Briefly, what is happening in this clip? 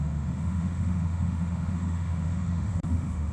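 Mustang MTL325 compact track loader's diesel engine running under load as it pushes dirt, the engine note shifting up and down with the work.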